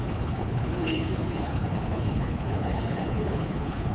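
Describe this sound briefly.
City street traffic, with one vehicle's engine rising in pitch as it accelerates past.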